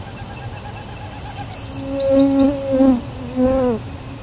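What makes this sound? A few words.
insect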